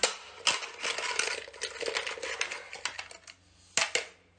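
Spicy canned abalone in their shells tipped out of a clear can onto a metal tray: shells clattering and knocking on the tray for about two and a half seconds, with a couple of sharp knocks just before and one more near the end.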